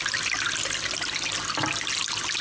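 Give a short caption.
Small stone tabletop fountain running, with water trickling and dripping over a cluster of shells set on its spout.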